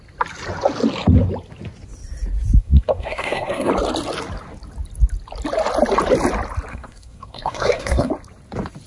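Canoe paddle strokes in calm river water: a swish and trickle of water with each stroke, coming in about four or five swells a second or two apart, with a couple of dull low thumps.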